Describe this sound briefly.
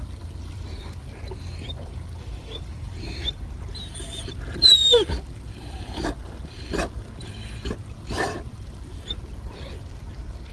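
Great Dane vocalizing.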